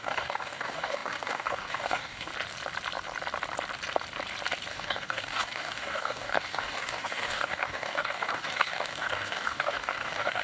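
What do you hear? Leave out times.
Food cooking over heat.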